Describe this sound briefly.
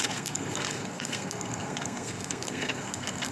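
Irregular crackling and crinkling.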